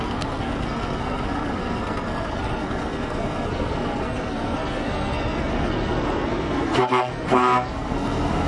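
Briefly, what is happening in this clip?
Convoy of heavy lorries rolling slowly past, diesel engines running steadily.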